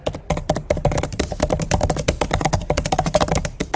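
Fast typing on a computer keyboard: a quick, even run of key clicks.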